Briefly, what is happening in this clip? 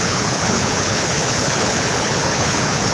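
A river in flood, its muddy brown water rushing past in a loud, steady torrent.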